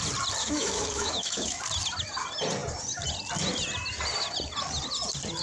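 Deshi hen's chicks peeping over and over in short, high chirps, with the hen clucking low among them now and then.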